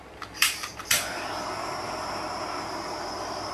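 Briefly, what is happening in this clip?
Kitchen torch being lit: a few sharp igniter clicks.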